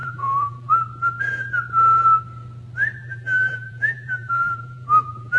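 A person whistling a string of short, sliding notes that imitate birds singing.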